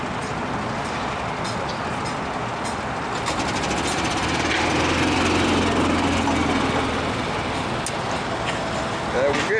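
Outdoor ambience with faint background voices; a low hum swells and fades between about three and a half and seven and a half seconds in.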